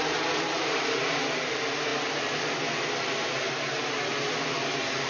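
MotoGP racing motorcycles, 1000 cc four-cylinder prototypes, passing one after another at speed on the straight. Their engines blend into one loud, continuous drone that holds steady throughout.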